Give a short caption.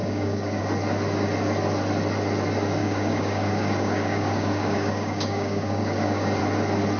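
Steady electrical hum of reef aquarium equipment: a constant low drone with an even hiss above it, unchanging throughout.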